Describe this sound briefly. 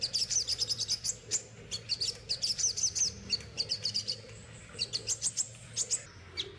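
Male olive-backed sunbird (sogon) singing hard.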